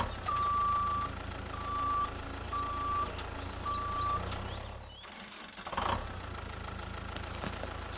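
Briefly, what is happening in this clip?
Heavy tractor engine running steadily.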